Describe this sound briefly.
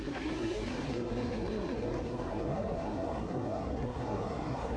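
Wind rushing over the camera microphone and skis running over packed snow on a fast downhill run: a steady, loud, rushing rumble.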